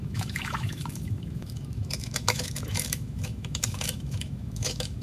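Machete blade clicking and scraping against oyster shell as a mangrove oyster is pried open: irregular sharp clicks in small clusters.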